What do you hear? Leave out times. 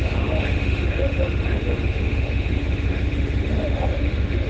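Rock-crawler buggy's engine idling steadily, with people talking and a laugh in the background.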